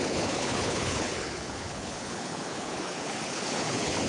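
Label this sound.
sea waves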